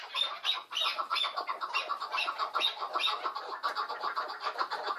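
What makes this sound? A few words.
partridge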